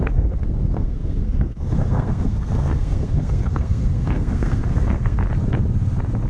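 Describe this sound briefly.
Royal Enfield Classic 350's single-cylinder engine running steadily as the motorcycle rides along, with road and wind noise. The sound changes abruptly at several cuts.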